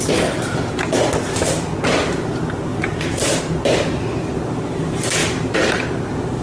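Bare feet landing on a yoga mat over a wood floor during jumping squats: a series of short, soft thuds, about one a second and unevenly spaced.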